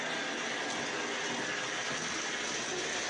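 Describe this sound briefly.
Model train running along O-gauge track: the motors, gears and wheels of an MTH Rail King Union Pacific E-8 AA diesel set with its shells off make a steady whirring rattle. It grows a little louder as the train comes closer.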